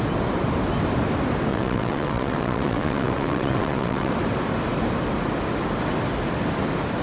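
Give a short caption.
Ocean surf breaking and washing, with wind buffeting the microphone.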